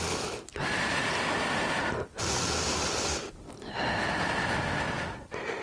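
A woman breathing audibly in and out, about four long breaths, each a second or more, with short pauses between them.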